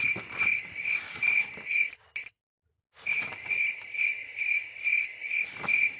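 Cricket chirping: a steady high trill pulsing about three times a second, which cuts out abruptly for under a second about two and a half seconds in, then resumes.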